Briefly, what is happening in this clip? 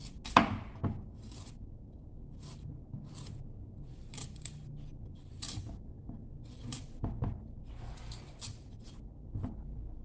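Kitchen knife shaving the skin off a root vegetable.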